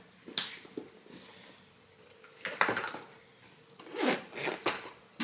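Handbags being handled and unpacked on a counter: a sharp click, then a few short rustling scrapes of bag fabric and contents. A steady hum begins right at the end.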